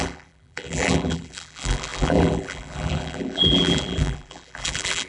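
Irregular knocks, scrapes and rubbing as a countertop bar bracket is handled and set against wooden 2x4 framing. The loudest knock comes about two seconds in, with a brief high squeak a little after the middle.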